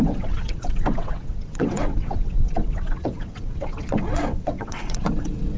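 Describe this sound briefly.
Small boat on open water: irregular slaps and knocks of water against the hull over a low wind rumble.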